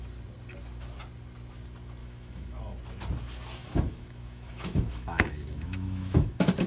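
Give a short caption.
Scattered light clicks and taps as multimeter test probes and gloved hands handle and touch circuit boards on a bench, over a steady low hum.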